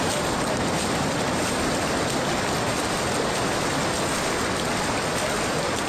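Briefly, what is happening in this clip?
Steady hiss of shallow surf washing over sand, with many small crackles of water.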